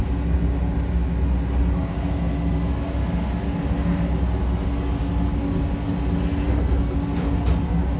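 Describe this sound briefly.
SANY SY80U mini excavator's diesel engine running steadily as the boom and arm swing and fold in.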